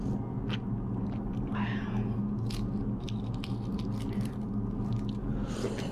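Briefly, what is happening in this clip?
Close-up eating sounds from a half-hatched chicken egg (balut): biting into it, chewing, and cracking and picking at the eggshell, with scattered sharp clicks over a steady low hum.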